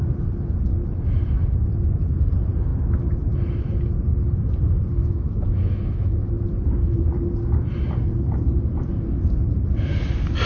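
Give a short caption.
Steady low rumble of wind buffeting the microphone.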